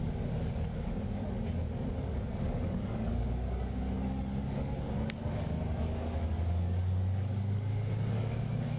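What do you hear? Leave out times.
Cabin sound of a 2007 Eldorado National EZ Rider II transit bus with a Cummins B Gas Plus natural-gas engine and Allison automatic transmission.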